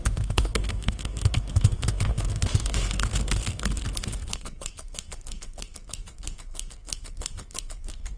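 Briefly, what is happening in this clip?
A rapid, uneven series of sharp clicks.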